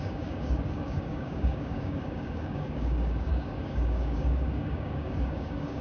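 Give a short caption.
Cloth rubbing back and forth over the bare steel of a Remington 1100 shotgun during cold bluing, a steady scratchy wiping with a few soft knocks from handling the gun.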